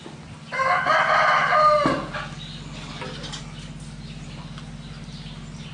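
A rooster crowing once, a loud call of about a second and a half starting about half a second in and ending on a falling note, over a steady low hum.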